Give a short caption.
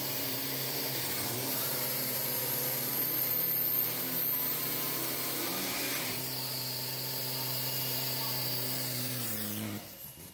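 Isuzu D-Max drag pickup's engine held at high, steady revs during a burnout, rear tyres spinning and smoking.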